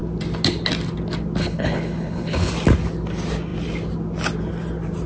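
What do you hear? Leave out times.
Soy sauce bottle being capped by hand: small clicks and plastic rustles as the cap is twisted on.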